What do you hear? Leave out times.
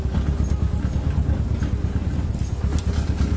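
Engine of the vehicle towing a loaded wooden trailer, running steadily under load as it pulls through a shallow river ford and up onto a muddy track. A single sharp knock sounds late on.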